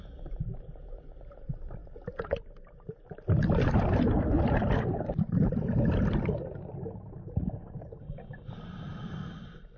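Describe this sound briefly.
Scuba diver breathing through a regulator underwater, recorded through the camera's underwater housing.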